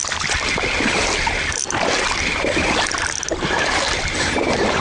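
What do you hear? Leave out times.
Fishing reel being cranked to retrieve line with a hooked fish on, its gears running steadily with small clicks.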